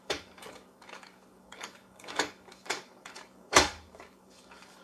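Extension table of a Singer 64S Heavy Duty sewing machine being slid onto the free arm and pressed into place, giving a series of sharp clicks and knocks at irregular spacing. The loudest knock comes just under four seconds in.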